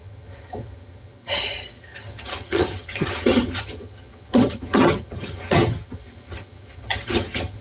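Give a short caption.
Scattered knocks and clunks of a long-handled reach-grabber tool and the items it handles bumping on a high cabinet shelf.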